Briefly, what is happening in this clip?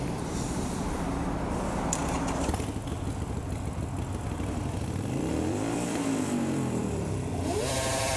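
Harley-Davidson V-twin motorcycle idling steadily close by.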